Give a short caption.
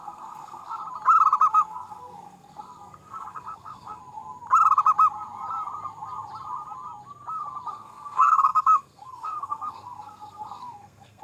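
Zebra dove (perkutut) singing.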